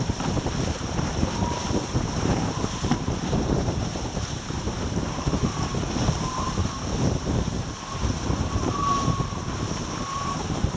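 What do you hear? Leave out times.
Wind buffeting the microphone and water rushing and splashing along the hull of a Taipan sailing catamaran moving at about 10 to 13 knots.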